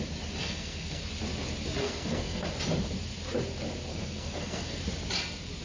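Tourist train running, with a steady low engine rumble and hiss and a few faint knocks.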